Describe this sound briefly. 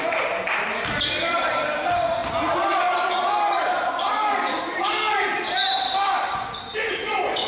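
Basketball bouncing on a hardwood gym floor during play, with players' voices calling out over it, echoing in a large gym.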